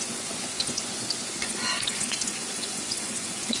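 Minced-meat 'lazy' cutlets frying in hot oil in a pan, nearly done and browned on both sides. The oil gives a steady sizzle with scattered crackles and pops.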